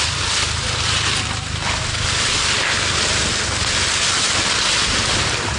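Dry banana leaves and brush rustling and crunching in several swells as they are pulled and hacked away with a machete, with a faint low wind rumble underneath.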